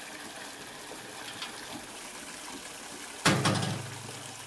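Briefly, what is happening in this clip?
Water gushing into the water tank of a cogwheel steam locomotive through its open filler hatch, surging in uneven pulses.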